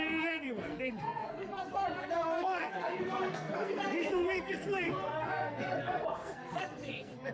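Overlapping chatter of many voices talking and calling out at once: the small audience and people around a wrestling ring, with no single voice standing out.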